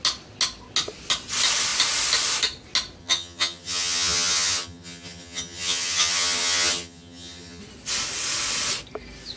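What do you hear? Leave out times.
An angle grinder grinding the steel head of a double-bit axe.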